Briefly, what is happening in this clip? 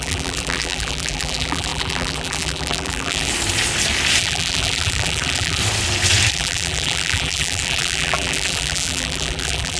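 Kabanos sausage pieces sizzling in a cast-iron frying pan, with the scrape of stirring.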